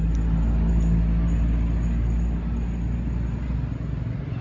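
A passing motor vehicle: a low engine rumble that swells about a second in and fades away after about three seconds.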